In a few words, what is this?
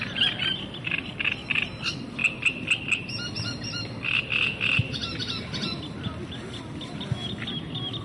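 frog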